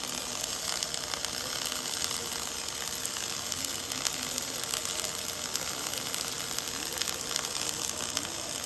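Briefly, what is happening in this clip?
Wire-fed MIG/MAG welding arc from an automatic pipe-welding carriage running on a track around the pipe: a steady crackling sizzle with a faint steady hum underneath.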